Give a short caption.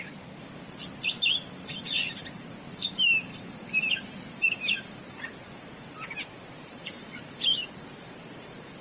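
Evening outdoor nature ambience.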